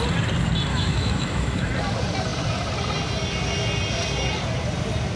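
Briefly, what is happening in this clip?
Busy street traffic: motorcycle and scooter engines running in a steady low rumble, with people talking and a few short horn beeps.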